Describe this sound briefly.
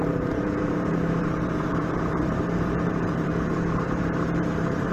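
Motorcycle engine running on the road, its pitch rising and falling with speed, under steady wind and road noise.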